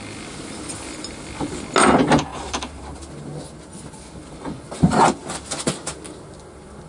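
Sharp metal clanks and knocks as a steel knife blank is handled and set into a bench vise and the vise is clamped shut: a loud clank about one and a half seconds in, another cluster of knocks about five seconds in, then a few light clicks.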